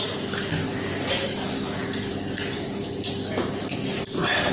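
Hands mixing rice and curry on banana leaves and people chewing: soft wet squishes with scattered small clicks and lip smacks over a faint steady hum. A louder, rougher sound comes in near the end.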